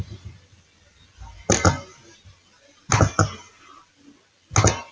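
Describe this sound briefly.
Computer mouse button clicks, some single and some in quick pairs, coming at irregular intervals with silence between them.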